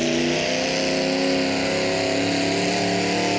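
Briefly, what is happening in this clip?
Mini modified pulling tractor's engine revving under load as it drags a weight-transfer sled.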